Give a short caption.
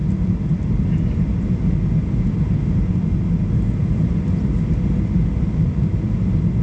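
Steady cabin noise inside a Boeing 737 Next Generation airliner in flight: a deep, even rumble of the engines and rushing air, with a faint steady hum over it.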